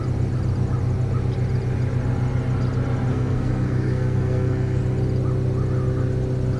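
A steady low mechanical hum made of several pitched tones, unbroken throughout, with faint short high notes now and then.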